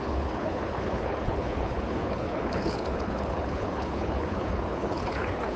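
Steady rush of flowing river water, with a couple of faint clicks about two and a half and four and a half seconds in.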